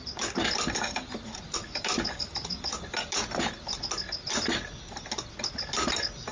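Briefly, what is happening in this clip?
Metal hand tools clinking and knocking on a scooter engine as a nut is worked with a wrench.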